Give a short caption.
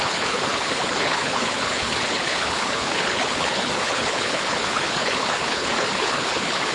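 Shallow stream rushing steadily over a low rocky ledge and down a stony channel.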